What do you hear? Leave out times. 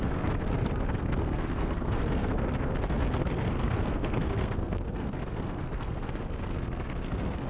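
Wind buffeting the microphone of a moving motorcycle, with the engine and the tyres on a gravel dirt track underneath as a steady rumbling noise.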